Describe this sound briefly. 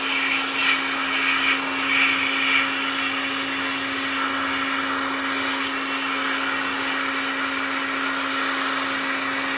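Handheld electric air blower running, a steady motor whine with a rush of air, blowing water off a freshly washed window AC unit.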